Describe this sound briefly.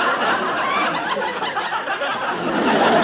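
Laughter from many people, like a sitcom laugh track.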